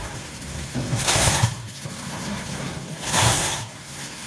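Hand-held sink spray head spraying water over a rack of stainless-steel spoons and forks, in two short bursts about half a second in and again past two and a half seconds in.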